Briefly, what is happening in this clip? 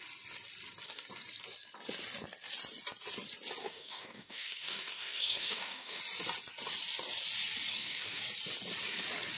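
Mutton pieces sizzling in hot oil with fried onions in an aluminium pot, the steel ladle scraping and clinking against the pot as it stirs.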